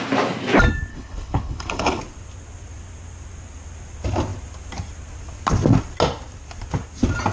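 Refrigerator door opened and condiment bottles and jars taken from its door shelves: scattered quiet knocks and clicks, with two sharper ones about five and a half seconds in, over a low steady hum.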